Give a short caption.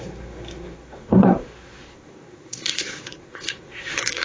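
A wooden spoon digging into the crisp, browned cheese crust of a baked macaroni gratin in a glass dish.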